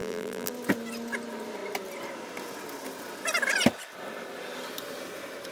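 Metal scraper scraping old gasket and sealant off a steel thermostat housing: a few sharp clicks, then a short rasping scrape with a click about three and a half seconds in. A faint wavering tone sounds under the first half.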